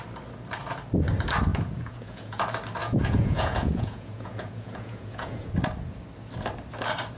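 Scattered plastic clicks and taps of a transforming-robot action figure being posed by hand, its joints clicking as the leg is bent, over a low steady hum.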